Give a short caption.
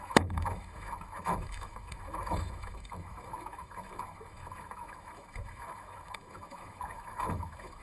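Canoe being paddled through choppy lake water.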